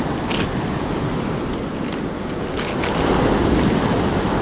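Ocean surf breaking and washing up on a sandy beach, with wind rumbling on the microphone; the wash grows a little louder about three seconds in.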